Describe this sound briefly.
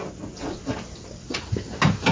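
Scattered light knocks and clunks of ceramic mugs being handled and set on a wooden table, with a chair shifting as someone gets up.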